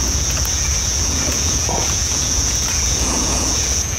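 Steady high-pitched insect chorus. A faint click about two seconds in and a soft rustle a little after three seconds.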